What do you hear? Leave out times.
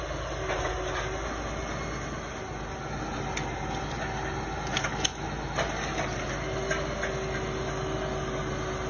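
Tractor engine running steadily to drive the hydraulics of a Sedlmayer RW-HS-18 forestry crane trailer, with a steady whine that dips briefly now and then as the crane works.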